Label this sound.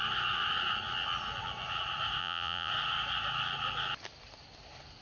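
frogs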